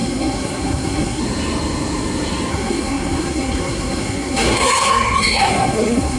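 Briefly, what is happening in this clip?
Hydraulic high-frequency welding press running with a steady mechanical hum.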